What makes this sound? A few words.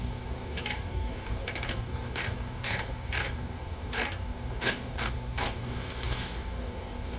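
computer mouse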